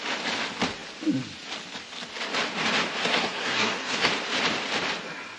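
Plastic tarp covering rustling and crinkling loudly as it is cut and pulled with a knife, an uneven run of crackly noise that fades toward the end.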